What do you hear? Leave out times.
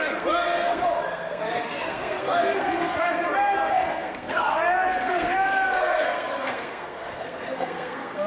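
Shouting from people at ringside: one raised voice after another yelling short, high-pitched calls with hardly a break.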